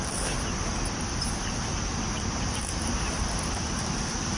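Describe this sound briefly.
Insects, such as crickets, chirring steadily as a constant high-pitched trill, with a few faint ticks.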